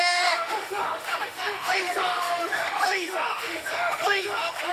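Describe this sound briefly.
Mikoshi bearers shouting together as they carry a portable shrine: many voices calling out in repeated loud shouts, one over another.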